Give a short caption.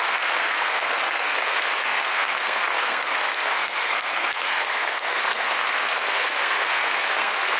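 Audience applauding, a dense and even clapping that holds steady without rising or fading.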